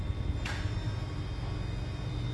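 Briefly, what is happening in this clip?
A 7.5 hp electric induction motor running on a test run.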